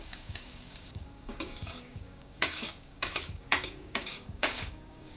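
Soaked barnyard millet (samak rice) sizzling in hot oil with fried potatoes as it is stirred in a stainless-steel pan. From about a second in, a steel spoon scrapes and knocks against the pan several times.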